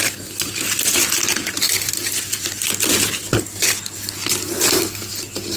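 Leaves of a water apple tree rustling and crackling in irregular brushes and crisp strokes as the foliage is handled close to the microphone.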